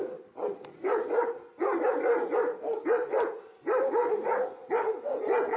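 Kangal (Anatolian shepherd) dog barking at a drone, short hard barks about three a second with brief pauses, an aggressive reaction to the drone above it. A steady hum runs under the barking.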